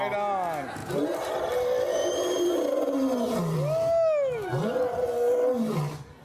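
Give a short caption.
Lion roaring: a series of long roars, each rising and falling in pitch, with short gaps between the later ones.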